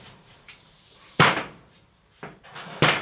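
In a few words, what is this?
cordless drill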